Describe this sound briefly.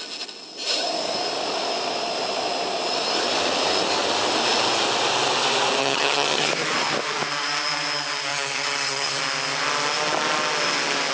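Mikrokopter hexacopter's six electric motors and propellers heard from the camera mounted on the craft. After a single click.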